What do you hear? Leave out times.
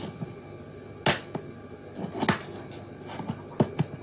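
Two large electrolytic capacitors handled and set down on a cutting mat: about six light knocks and taps spread irregularly, with softer handling rustle between them, over a steady low background hum.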